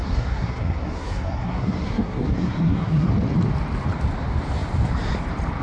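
Wind rumbling and buffeting on the microphone, a fluctuating low noise.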